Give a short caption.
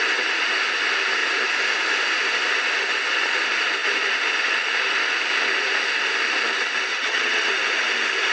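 FM radio static: a steady hiss from a tuner on 91.8 MHz with no station audio coming through, the Sporadic-E signal lost in the noise.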